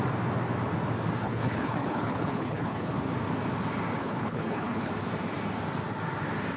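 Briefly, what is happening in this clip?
Passenger jet airliner engines: a loud, steady rush of jet noise with a low hum underneath, slowly dying away.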